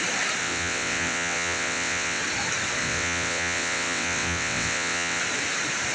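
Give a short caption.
Heavy rain with rainwater pouring off a roof in a sheet onto the street, a steady rushing hiss.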